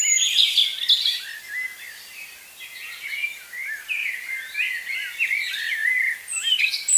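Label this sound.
birds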